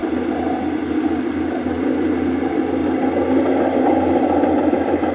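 Distant heavy engines of a tractor towing a loaded log truck up a steep grade, a steady low drone that grows slightly louder in the second half.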